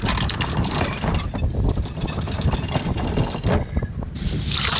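Wind buffeting the microphone aboard a boat under way, a dense low rumble with gusty spikes. A thin steady high tone sounds through the middle, and a louder hiss rushes in near the end.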